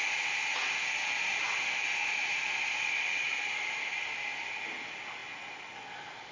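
Compressed air hissing steadily through the air line and mold of a three-station ball vulcanizing and marking press, fading away slowly in the second half, with a couple of faint clicks early on.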